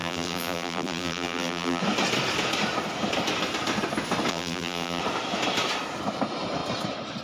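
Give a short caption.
Passenger express led by a GE U40 diesel-electric locomotive passing close by at speed without stopping.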